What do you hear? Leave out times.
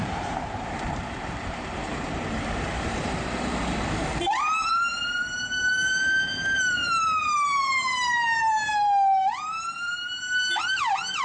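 Volvo FL fire engine pulling away, its diesel engine and road noise making a steady rumble.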